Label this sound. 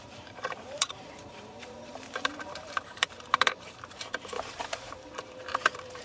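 power tool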